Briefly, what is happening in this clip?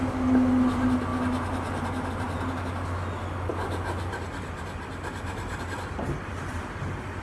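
Coloured pencil scratching on paper in short repeated strokes, faint, over a steady low hum.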